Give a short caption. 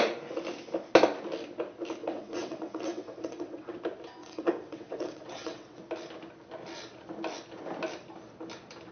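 Hand tools clinking and rattling against metal and plastic as the 12 mm headlight bolt is undone and the plastic cover is worked loose on a Honda HSS1332 snowblower.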